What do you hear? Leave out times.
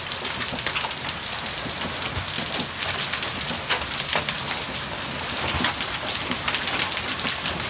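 Hailstorm: hail and rain pelting down steadily, a dense hiss dotted with many sharp ticks and clatters of individual hailstones striking.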